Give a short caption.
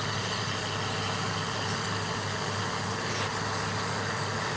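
Steady low hum, engine-like and unchanging.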